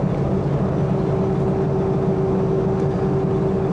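Steady low drone, with a single held tone joining about half a second in.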